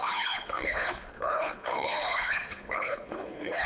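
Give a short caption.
A pig calling: a quick run of short calls that rise and fall in pitch.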